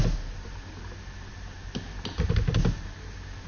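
Computer keyboard keystrokes typing AutoCAD commands: a quick run of clicks at the start, then a pause, then a second run of clicks about two and a half seconds in.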